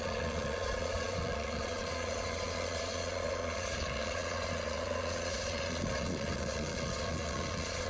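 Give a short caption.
Case IH Puma 180 CVT tractor's six-cylinder diesel engine running steadily under load as it pulls a five-furrow reversible mouldboard plough through the soil.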